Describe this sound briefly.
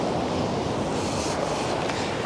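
Steady rush of sea waves breaking against a seawall, mixed with wind on the microphone.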